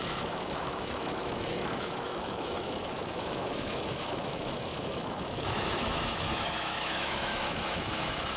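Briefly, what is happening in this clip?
The 1977 Troy-Bilt Horse rear-tine tiller's original 6-horsepower Tecumseh single-cylinder engine running steadily under load while its tines churn hard, dry soil.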